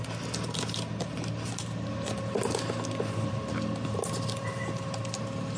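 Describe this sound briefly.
Soft, scattered taps and plastic rustles of photocards being slid into a binder's clear plastic pocket pages, over a faint steady hum.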